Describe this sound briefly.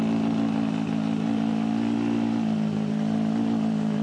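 Škoda Octavia WRC rally car's turbocharged four-cylinder engine idling steadily, with a low even hum.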